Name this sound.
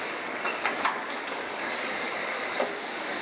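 packing machine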